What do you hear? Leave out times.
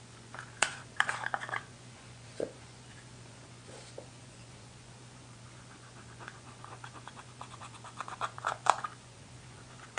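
Pressed eyeshadow being scraped and crumbled out of a plastic compact with a small metal-tipped tool, in irregular bursts of gritty scratching with sharp clicks and ticks, over a faint low steady hum.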